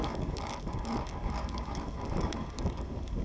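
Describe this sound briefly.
Wind buffeting the microphone on a moving chairlift chair, over the low rumble of the lift.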